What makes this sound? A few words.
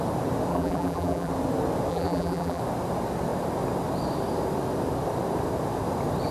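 bird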